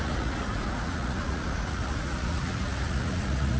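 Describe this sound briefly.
Street traffic on wet pavement.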